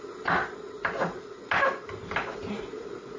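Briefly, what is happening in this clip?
Chef's knife chopping hot dogs on a wooden cutting board.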